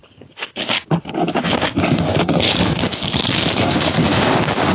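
Underwater scratching and clicking from a camera housing rubbing and knocking against stream rock. It starts as sparse faint ticks, then turns into dense crackling scrapes about a second in.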